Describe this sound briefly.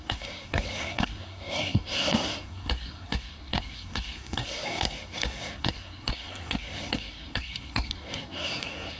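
Batoning: a wooden baton repeatedly strikes an Albainox fixed-blade knife lodged in the top of a short upright log, driving it down into the wood.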